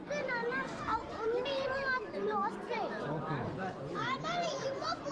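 Children's voices talking and calling out excitedly, overlapping with the chatter of a crowd.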